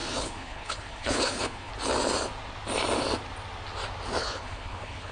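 Spicy Korean noodles being slurped: a faint slurp near the start, then three loud slurps about a second apart in the middle.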